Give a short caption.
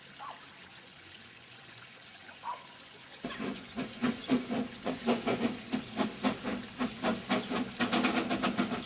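C2 class 0-8-0 narrow-gauge steam locomotive approaching.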